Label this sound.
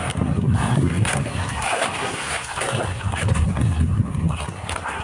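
wind and waves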